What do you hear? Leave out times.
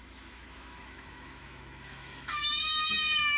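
Recorded cat meows played through a phone's small speaker.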